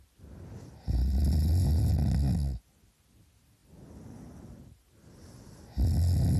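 A person snoring loudly: two long snores about five seconds apart, each lasting under two seconds, with quieter breaths between them.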